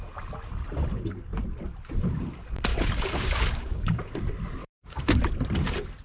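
Wind rumbling on the microphone aboard a small boat, uneven and gusty, with a sharp knock about two and a half seconds in. The sound cuts out completely for a moment about four and a half seconds in.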